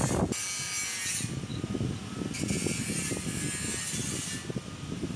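Irregular rubbing and scraping of bundled wires and a plastic connector being handled on a motorcycle wiring harness, with two stretches of hiss.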